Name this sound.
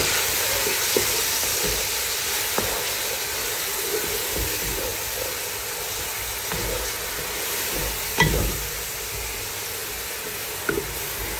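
frying onion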